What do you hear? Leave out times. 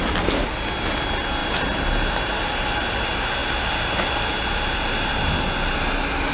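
Heat gun blowing steadily with a loud, even hiss.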